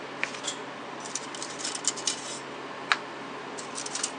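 Plastic cutlery rattling and clicking against a stainless-steel holder cup as a hand picks through it, in two bursts of small clatter with a couple of brief metallic pings.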